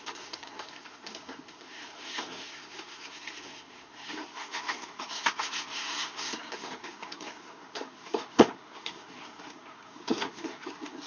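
Cloth wiping over a plastic container, with scattered rubbing, rustling and small knocks of plastic being handled, and one sharp click a little over two-thirds through.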